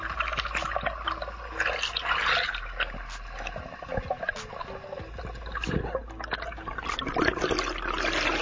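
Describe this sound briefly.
Water rushing and bubbling around an underwater camera during a dive, swelling and fading several times, with many sharp clicks and crackles throughout.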